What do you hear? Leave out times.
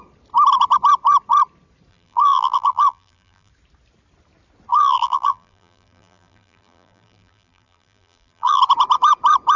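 Zebra dove calling.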